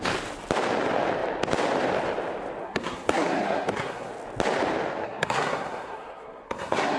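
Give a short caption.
Consumer fireworks battery (Black Ice cake) firing after its main fuse has burnt down.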